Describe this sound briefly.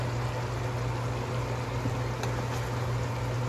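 Coconut-milk sauce simmering in a frying pan, a steady bubbling hiss over a steady low hum, with a wooden spoon stirring through it and a couple of faint taps.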